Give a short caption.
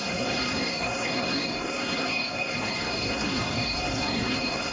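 Yoshino bindery line running: steady, loud machine noise with several high, steady whining tones over it.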